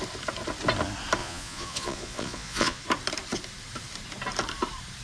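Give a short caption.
Metal tongs clicking and scraping against mud crab shells and the barbecue grill as the crabs are turned, over the steady sizzle of the crabs cooking on the hot gas barbecue.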